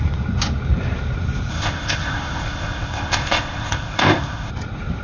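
Plastic truck grille being pushed into place: a few light clicks and knocks, then one loud sharp snap about three and a half seconds in as it seats.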